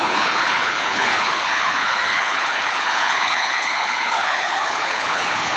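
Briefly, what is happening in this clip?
Crowd of spectators shouting and cheering in a large gymnasium during a boxing bout.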